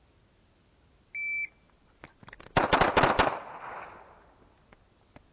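Shot-timer start beep, then about a second and a half later a rapid string of 9mm pistol shots in a drill of three rounds in two seconds, the reports echoing briefly.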